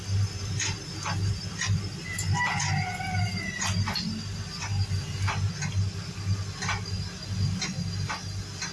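Clock ticking faintly and evenly, about twice a second, over a low steady hum.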